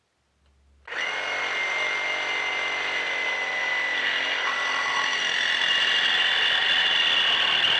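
Milwaukee M18 Super Sawzall cordless reciprocating saw cutting through a metal pipe with a new metal-cutting blade, orbital action off. It starts about half a second in and runs steadily with a constant whine through the cut.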